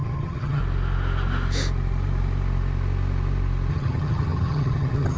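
Motorcycle engine running steadily at low, even revs, with a brief hiss about one and a half seconds in.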